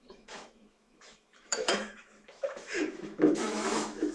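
A person gagging and spitting out a mouthful of salt into a bucket, in loud rough outbursts starting about two seconds in, with some clatter of dishes or utensils.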